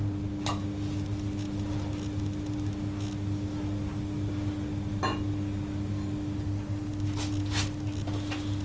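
Sharp metal clinks of iron weight plates and a steel grip-training handle knocking together as the weight is handled: half a dozen separate clinks, two of them close together about seven and a half seconds in, over a steady low hum.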